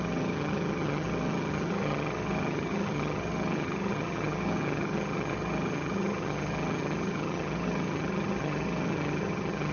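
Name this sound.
motor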